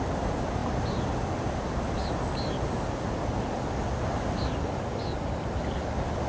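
Short, high bird chirps every second or so over a steady low outdoor wash from calm water and air.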